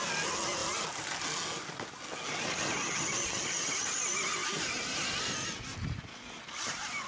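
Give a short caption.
KTM Freeride E-XC electric enduro motorcycle riding over grass, with no combustion engine note.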